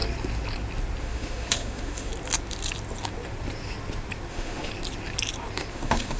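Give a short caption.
Close-miked chewing and mouth sounds of eating mashed Bombay duck with rice by hand, in short crackly clicks.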